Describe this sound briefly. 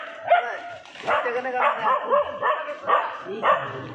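A dog barking in quick bouts of several barks, with short pauses between bouts, and people's voices along with it.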